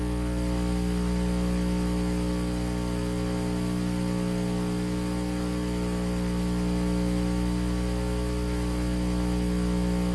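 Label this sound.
mains hum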